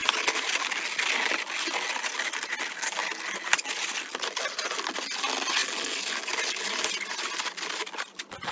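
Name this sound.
balloon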